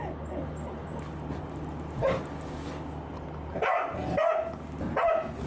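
A dog barking in short, high yips: one about two seconds in, then three close together in the last two seconds.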